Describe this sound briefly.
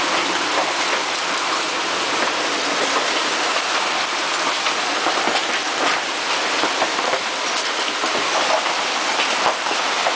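Heavy rain pouring down on a sailboat's deck and canvas bimini, a steady dense hiss.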